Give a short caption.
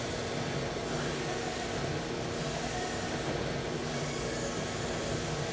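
Steady industrial machine noise from a microwave tempering tunnel's running conveyor and plant equipment: an even rumble with a constant low hum, the microwave transmitters not yet powered.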